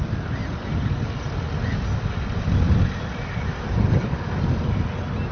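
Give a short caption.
Electric multiple unit suburban train (ICF rake) approaching along the line: a low, uneven rumble that swells and eases.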